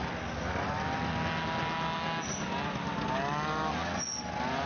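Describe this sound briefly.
Motor scooter engines revving up and dropping back again and again during stunt riding. Several engines overlap, their pitch rising and falling throughout.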